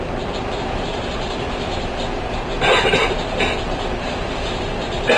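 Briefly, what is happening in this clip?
A person coughing.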